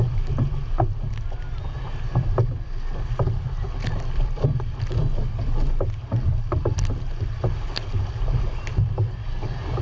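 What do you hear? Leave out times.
Outrigger canoe under way, racing: water rushing and slapping along the hull heard as a heavy, steady low rumble through the stern-mounted waterproof camera, with repeated splashes and knocks from the crew's paddle strokes.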